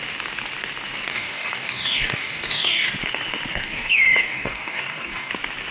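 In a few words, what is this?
animal call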